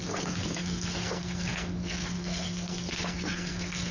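Water spraying from a hose wand onto a bare cast-iron 7.3 Powerstroke diesel block, rinsing it after cleaning. It makes a hissing spatter that swells and dips as the spray moves over the cylinder bores and main bearing saddles.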